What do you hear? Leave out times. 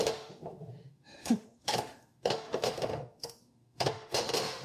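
Grey plastic food-processor attachments being pushed onto the posts of a plastic blade storage case. It gives a string of irregular plastic clacks and knocks, some eight to ten in all.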